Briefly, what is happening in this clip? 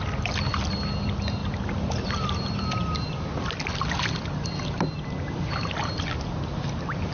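Kayak paddle strokes, the blade splashing and dripping in creek water, with a few sharper knocks, over a steady low rumble.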